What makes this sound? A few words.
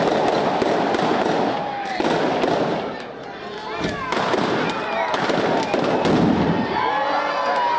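firecrackers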